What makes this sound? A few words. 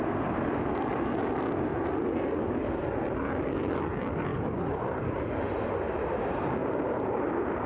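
jet aircraft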